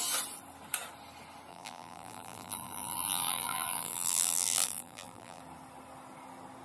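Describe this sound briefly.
Abrasive chop saw cutting steel tubing.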